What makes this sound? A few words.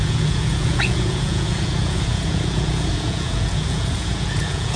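background noise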